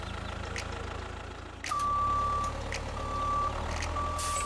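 A vehicle engine running steadily, joined about one and a half seconds in by a reversing alarm that beeps three times.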